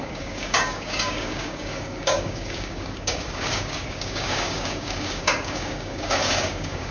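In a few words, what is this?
pots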